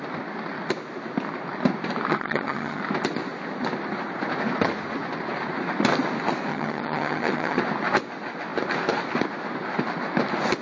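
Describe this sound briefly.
Many fireworks and firecrackers going off at once across a city: a continuous dense crackling with frequent sharper bangs from aerial shells.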